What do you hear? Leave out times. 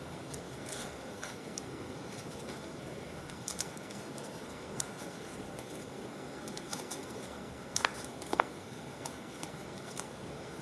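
Tissue-foil origami paper crinkling and crackling as it is folded and creased by hand, in irregular sharp crackles over a faint steady hiss, a few standing out louder.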